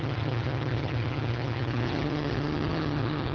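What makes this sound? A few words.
diesel engine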